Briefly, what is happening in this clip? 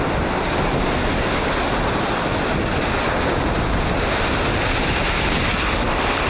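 Heavy surf breaking and washing in, with wind buffeting the microphone; the wash surges louder several times.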